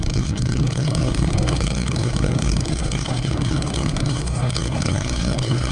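Wire-feed (MIG) welding arc on steel fence pipe, crackling and buzzing steadily as a continuous bead is run along the joint.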